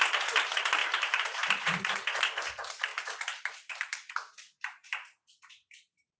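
Audience applauding a string ensemble piece just ended: thick, fast clapping that thins out about three and a half seconds in and breaks up into a few scattered claps.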